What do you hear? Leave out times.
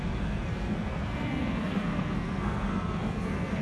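Steady low rumble of road-traffic noise inside a metro station concourse.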